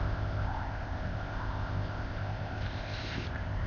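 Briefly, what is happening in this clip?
Steady wind rumble on the camera's microphone while cycling at speed through city traffic, with street and traffic noise underneath and brief bursts of hiss.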